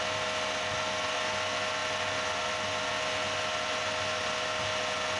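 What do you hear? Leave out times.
Zanussi washer dryer in its drying test: the drying fan motor running with a steady whine over a broad hiss, a fan motor the owner knows to be noisy, while the drum motor turns the drum.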